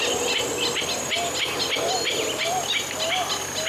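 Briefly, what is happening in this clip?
Several wild birds calling and singing together: a fast, continuous run of high chirps.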